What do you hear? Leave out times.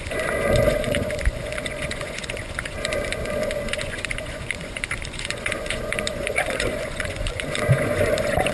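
Muffled underwater sound heard through a GoPro's underwater housing: a steady low hum scattered with many sharp clicks and pops, a few of them much louder than the rest.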